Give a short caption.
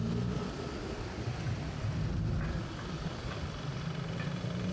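Motorcycle ride through night city traffic: engine and passing cars under a heavy low rumble of wind on the microphone, with a car horn tooting faintly now and then.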